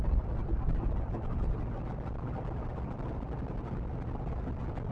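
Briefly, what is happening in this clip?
Steady low drone of engine and road noise from a vehicle cruising at highway speed, heard through a dashcam microphone.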